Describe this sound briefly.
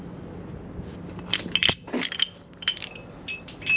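Several sharp metallic clinks and clanks of steel towing gear being handled.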